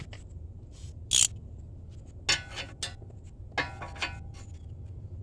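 Metal hand tools, a ratchet wrench and socket, clinking and clicking against the car's suspension parts at the lower ball joint bolt. The loudest is a sharp knock nearly one and a half seconds in, followed by two clinks with short metallic ringing around two and a half and three and a half seconds in.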